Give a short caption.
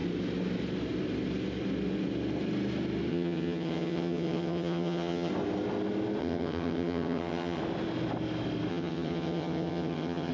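Sport motorcycle engine running steadily under way, its pitch slowly rising and falling with the revs.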